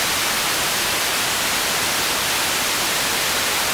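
Loud steady hiss of static starting abruptly just after a moment of silence: the audio of an analog satellite TV receiver after the channel's signal has been switched off.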